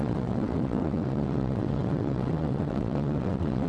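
Steady wind rush on a handlebar-mounted camera's microphone, mixed with a Yamaha Factor 150's single-cylinder engine running hard at about 117 km/h.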